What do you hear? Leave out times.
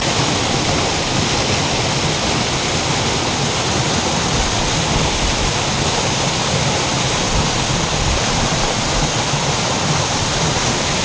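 Waterfall rushing steadily.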